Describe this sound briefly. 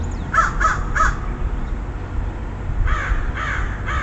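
A bird calling in runs of short repeated notes.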